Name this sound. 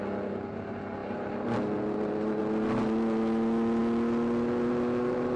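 car engine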